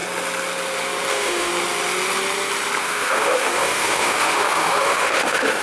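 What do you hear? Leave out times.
Bissell compact upright vacuum running, its motor whine wavering slightly as it is pushed over carpet, with repeated bursts of crackling and rattling as it sucks up a pile of dry, crunchy debris.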